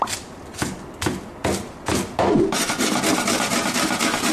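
Garlic cloves being grated on a metal box grater: rasping scrape strokes, a few separate ones at first, then quick and steady from about halfway.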